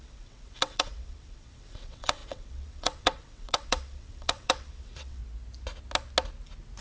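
Sharp clicks, about a dozen and mostly in pairs, as a TI-84 Plus graphing calculator is handled and set down, over a low handling rumble, with a rustle of paper near the end.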